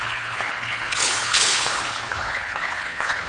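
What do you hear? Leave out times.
Steady spectator crowd noise in the indoor shooting hall: an even hiss of voices and movement over a low hum.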